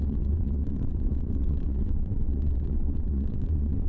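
A car driving on a paved mountain road, heard from inside the cabin: a loud, steady low rumble of road and engine noise.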